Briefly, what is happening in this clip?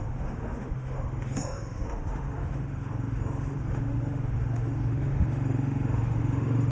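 Irregular light metallic taps and clicks of hand tools on steel reinforcing bars as rebar stirrups are tied onto a column cage.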